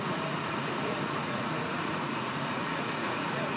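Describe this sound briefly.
Steady din of a busy street-food stall.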